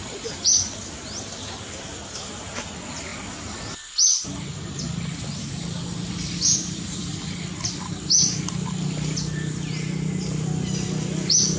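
A bird calling in forest with short, sharp, high chirps about every two to three seconds, over a steady background of forest sound. A low steady hum comes in about a third of the way through and stops near the end.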